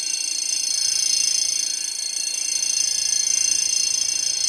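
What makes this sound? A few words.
whine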